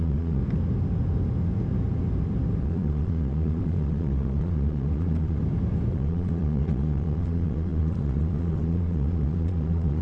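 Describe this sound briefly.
Cabin noise inside an Embraer 190 airliner in flight: the steady drone of its GE CF34-10E turbofan engines and airflow, heavy in the low end, with a faint steady whine over it.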